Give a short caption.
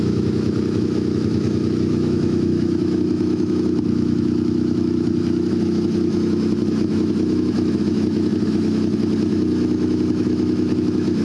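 Turbocharged Mitsubishi 3A92 three-cylinder engine idling steadily after a cold start.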